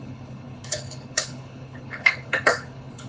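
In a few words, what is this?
spoon stirring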